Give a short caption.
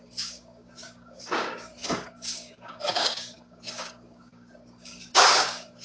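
Irregular knocks, bumps and scuffs, about a dozen in all.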